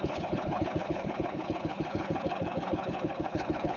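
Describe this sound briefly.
A small engine running steadily at an even pace, with a fast regular beat.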